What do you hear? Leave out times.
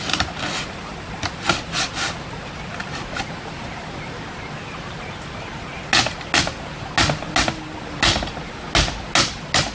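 Light rustling and clatter of bamboo strips being handled.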